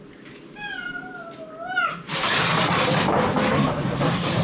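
A cat meows once, a wavering call that rises at its end. Then comes a loud, harsh hiss lasting about two and a half seconds: a wary cat warning another cat away.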